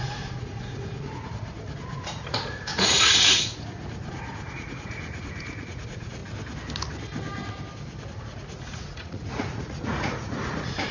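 Crayon scratching and rubbing on paper as green is shaded in with short strokes. A brief, louder rush of noise lasts under a second about two and a half seconds in.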